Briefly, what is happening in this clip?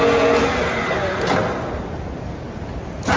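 LeBlond Makino Regal Servo Shift engine lathe spindle engaged with a clunk.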